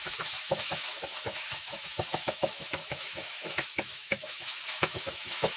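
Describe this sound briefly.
Minced beef sizzling in a non-stick frying pan over a gas flame as it browns.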